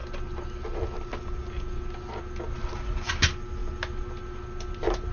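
Scattered small clicks and taps of handling on a workbench over a steady low hum. The sharpest clicks come about three seconds in and again about four and a half seconds in.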